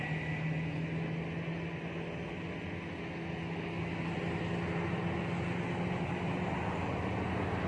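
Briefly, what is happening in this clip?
Hum of motor vehicle engines, swelling and fading several times as they pass, with a steady low drone under it.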